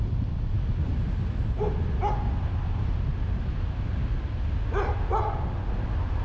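A dog barking, two quick barks about one and a half seconds in and two more about four and a half seconds in, over the steady low rumble of the car's road and wind noise.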